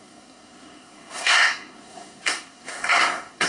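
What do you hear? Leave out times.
Metal forks scraping and clicking against thin disposable cups as the cups are pulled off a stack and set down on a tabletop.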